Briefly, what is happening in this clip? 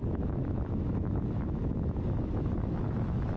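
Wind buffeting a motorcycle-mounted camera's microphone while riding at road speed: a loud, steady low rush that covers the bike's engine and tyres.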